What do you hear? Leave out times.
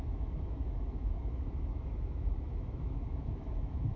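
Car driving slowly along a snow-covered alley, heard from inside the cabin: a steady low rumble of engine and tyres.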